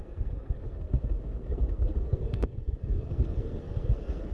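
Wind buffeting the microphone in a loud, gusty rumble over surf washing on rocks, with a sharp click about halfway through.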